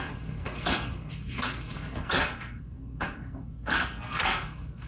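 Plastic and metal clicks and clunks as a stroller seat is unlatched from its frame adapters and lifted off to be turned around: about seven separate knocks, the loudest near the end.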